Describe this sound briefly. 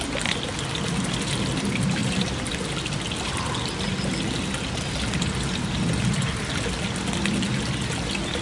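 Garden watercourse trickling and pouring steadily over stones, with a common blackbird splashing lightly as it bathes in the shallow water.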